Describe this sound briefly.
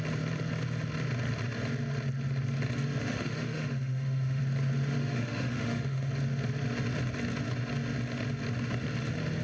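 Onboard sound of a winged dirt-track sprint car's engine running at fairly steady revs, with air rushing past the open cockpit.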